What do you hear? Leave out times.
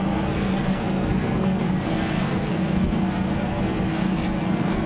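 A motorboat's engine runs steadily, with a low hum, over rushing water and wind buffeting the microphone.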